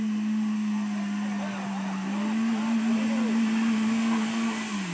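Small van's petrol engine held at high revs as it is driven through deep mud, the pitch steady then rising a little before the revs drop off sharply near the end. Men's voices call out over it.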